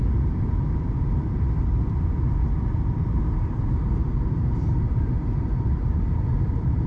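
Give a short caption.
Steady cabin noise of a Boeing 737 MAX 8 on approach, heard from a seat beside the wing: a deep rumble of airflow and its CFM LEAP-1B turbofan engine with a steady hum running through it.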